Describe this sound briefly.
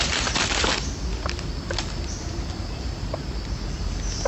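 Red junglefowl stepping and scratching through dry fallen leaves.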